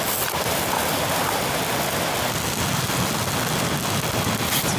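Pancake batter sizzling in an oiled frying pan on a canister gas camp stove, over the stove's steady burner hiss. A few light clicks come near the start, and a brief sharper hiss comes near the end.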